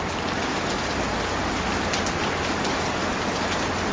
Halenfeld, Buchet, Deutschland - Regen auf das Vordach / Rain falling on the canopy
Ein starker Regen fällt aufs Vordach. Links läuft die Dachrinne über.
A heavy rain falling on the canopy. On the left the water runs over the gutter.